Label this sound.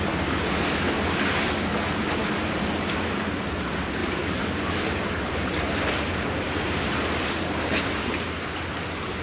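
hovercraft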